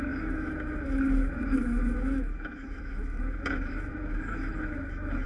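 ATV engine running while riding over rough ground, its level rising and falling with the throttle. A single brief click about three and a half seconds in.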